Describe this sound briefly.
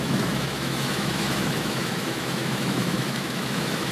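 Heavy rain beating on a moving car's windshield and roof, heard from inside the cabin, with the hiss of tyres on the wet road and a low steady hum of the car underneath.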